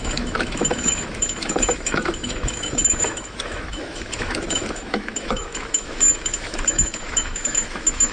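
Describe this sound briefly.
Cannondale Scalpel full-suspension mountain bike descending rough singletrack: chain and components rattling and clicking over the bumps, with tyres rolling on dirt and a few sharp knocks from hard hits.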